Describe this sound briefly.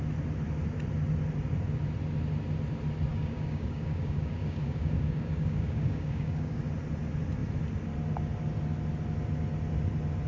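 Steady low rumble of ship engines, a deep droning hum with no breaks.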